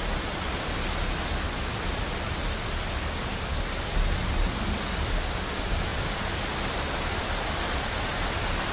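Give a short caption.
Thunderstorm: steady heavy rain hissing.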